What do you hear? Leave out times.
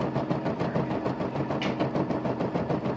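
Brother SE425 embroidery machine stitching a butterfly design into quilted cotton fabric held in its hoop: a rapid, steady mechanical clatter of the needle stroking up and down, running evenly without a break.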